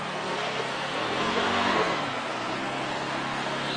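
Polaris ATV engine running as the quad drives over a dirt track, its pitch rising briefly about one and a half seconds in as it speeds up, then settling.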